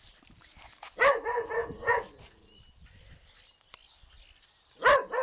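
Dog barking: a few short, high-pitched barks about a second in, and another quick run of them near the end.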